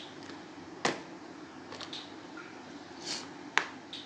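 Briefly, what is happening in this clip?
Clear plastic tool case being picked up and handled, giving three sharp clicks and a few softer taps and rustles. A steady low hum runs underneath.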